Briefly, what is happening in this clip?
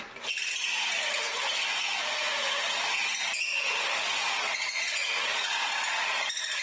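Electric drill with a step drill bit boring a 7/8-inch hole through a steel exhaust header pipe: a loud grinding cut with a wavering squeal as the bit chatters in the metal.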